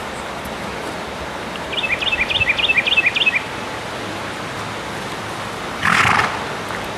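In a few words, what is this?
bird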